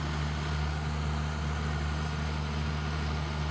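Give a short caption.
Fendt 820 Vario tractor's six-cylinder diesel engine running steadily under load while spreading slurry with a tanker and trailing-hose boom.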